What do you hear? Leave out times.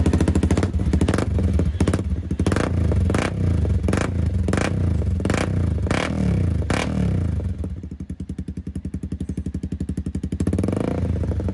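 Honda CBR250R's single-cylinder engine running through a hand-held, trial-fitted aftermarket Akrapovic-style slip-on muffler.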